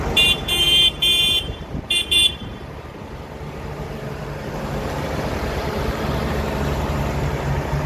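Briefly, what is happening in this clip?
Large diesel tractors, a John Deere and a New Holland T7, running and driving past slowly.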